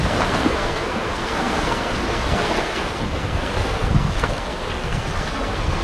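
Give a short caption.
Wind blowing over the microphone: a steady rushing noise with a rumbling low end that swells and eases in gusts.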